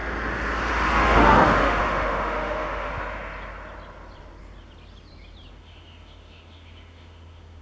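A road vehicle passes close by out of sight: its tyre and engine noise swells to a peak about one and a half seconds in, then fades away. Afterwards birds chirp faintly.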